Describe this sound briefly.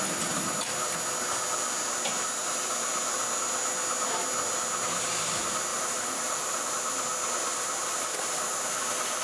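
Injection molding machine cycling: a steady mechanical hiss with a constant high whine.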